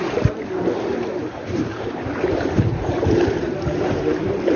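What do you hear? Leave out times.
Floodwater sloshing and splashing around someone wading through it: a continuous churning with irregular sharper splashes.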